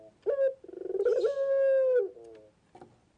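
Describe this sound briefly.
A caged puter dove (Barbary dove) cooing.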